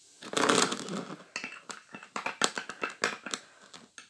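A thin stick stirring shaving foam and glue in a small stainless-steel bowl. A denser stretch of scraping noise comes about half a second in, then a quick run of light clicks and taps as the stick knocks against the bowl.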